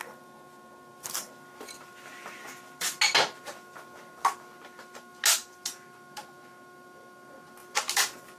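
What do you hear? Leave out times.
Scattered sharp clicks and knocks from handling wood and tools at a table saw that is not running, about a dozen spread out.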